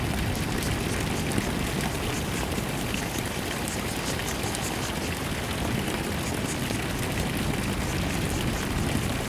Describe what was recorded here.
In the farmland, The sound of water, Very hot weather, Zoom H2n MS+ XY